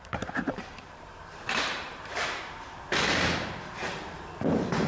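A few light clicks and knocks, then four short scuffing noises about a second apart, the sort of handling and movement noise made while carrying a camera around a workbench.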